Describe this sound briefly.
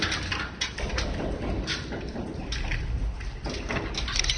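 Aluminium stepladders knocking and rattling as they are folded and carried off.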